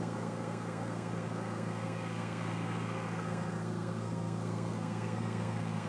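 Light aircraft's piston engine with a steady, faint drone as the plane comes in on final approach to land.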